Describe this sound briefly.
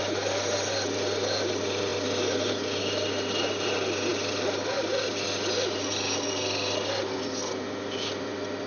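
Benchtop bandsaw running with its blade cutting through a thick wooden block: a steady motor hum under a rough, rasping cutting noise that eases off briefly now and then as the block is fed and turned.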